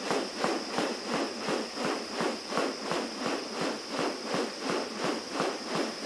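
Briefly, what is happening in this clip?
A male superb bird-of-paradise's courtship display.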